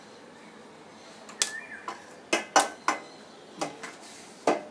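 Metal spoon clinking and knocking against the beaters of a hand mixer and a metal mixing bowl, about seven sharp knocks in the second half, with a short ring after the first.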